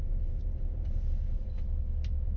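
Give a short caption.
Scania S500 truck's diesel engine running with a steady low rumble as the truck is parked, with a few short sharp clicks.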